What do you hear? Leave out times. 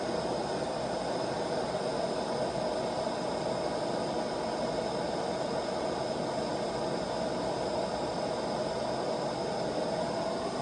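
Gas burner of a small steel melting furnace running at full flame, a steady rushing noise without a break, while it heats gold for melting.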